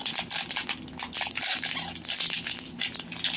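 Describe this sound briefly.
Crinkly foil pouch being pulled and squeezed out of a hollow plastic toy dinosaur.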